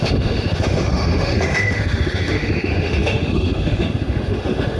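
Railroad motorcars (speeders) running past on the track, their small engines running and steel wheels rolling on the rails. There are a few sharp clicks, with a short high metallic squeal about one and a half seconds in.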